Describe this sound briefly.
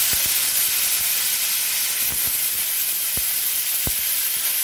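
Marinated catla fish steaks frying in hot mustard oil on an iron tawa: a steady sizzle with scattered crackling spatters.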